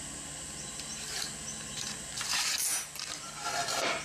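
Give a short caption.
Small clicks and taps of a steel rule and pencil working on a plywood template on a steel bench.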